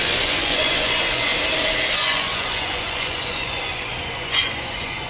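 Power tool motor running with a high whine over a loud hiss, then the whine falls steadily in pitch and the sound eases off as the tool winds down, from about two seconds in. Two short knocks near the end.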